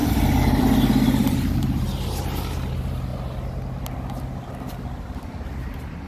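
A motor vehicle engine passing close by, loudest about half a second in and then fading away.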